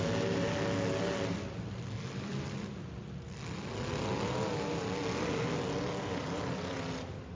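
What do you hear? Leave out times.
Several demolition derby cars' engines revving hard, their pitch rising and falling again and again, with now and then a bang as the cars hit one another.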